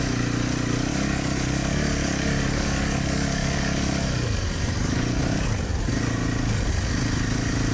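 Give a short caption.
Yamaha motocross bike's engine under way while ridden, its revs held steady for stretches and dropping briefly a few times.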